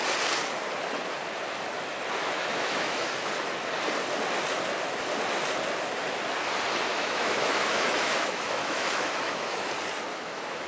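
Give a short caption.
Ocean waves breaking and washing in rough inlet surf, with wind noise on the microphone.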